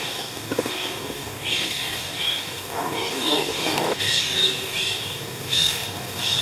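Repeated short, high-pitched chirping calls, each rising and falling in pitch, coming in quick runs. There is a rustling noise about two and a half seconds in.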